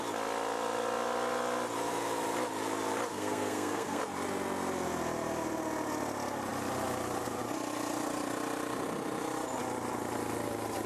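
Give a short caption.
Sport quad (ATV) engine running on the move.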